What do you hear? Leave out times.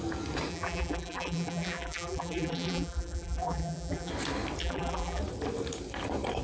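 Close-miked eating sounds: chewing, wet mouth smacks and crunches of chicken curry and rice eaten by hand. Fingers squish rice into curry on a banana leaf.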